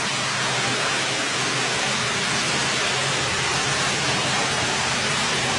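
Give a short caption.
A steady, even rushing noise that does not change, with no separate knocks, scrapes or strokes.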